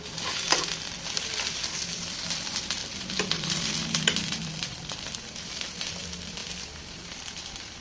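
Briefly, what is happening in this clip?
Oil sizzling and crackling under a folded roti pizza frying in a nonstick pan, with occasional scrapes and presses of a plastic spatula against the pan.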